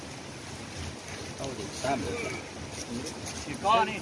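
Steady low rumble of wind on the microphone, with quiet voices talking from about halfway through.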